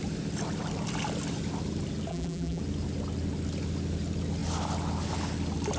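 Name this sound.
boat engine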